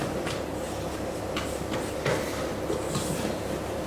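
A spatula folding icing sugar into stiff meringue in a stainless steel mixing bowl: soft scraping with a few light knocks against the bowl, the clearest a little past halfway.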